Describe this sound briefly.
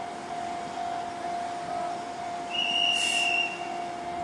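Fujikyu 2000 series electric train, a converted ex-JR 165 series express, standing at the platform with a steady two-tone hum from its running equipment.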